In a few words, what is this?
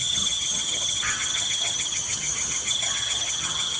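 crickets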